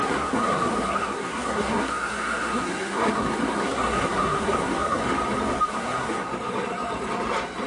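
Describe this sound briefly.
Longmill MK2 CNC's stepper motors driving the gantry rapidly back and forth as it engraves with a 24-watt laser at maximum speed settings: a loud, continuous, awful-sounding mechanical chatter with a steady whine running through it. Despite the sound, the motors miss no steps.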